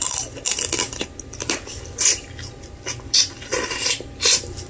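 Close-up eating of boiled crab legs: chewing and wet mouth sounds with irregular, short, sharp clicks and crackles scattered through, as the meat is pulled from the shell with the mouth.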